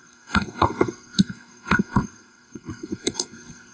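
Typing on a computer keyboard: an irregular run of sharp key clicks, quickening into a faster flurry near the end.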